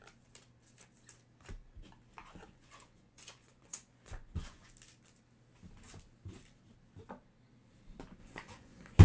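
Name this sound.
card packaging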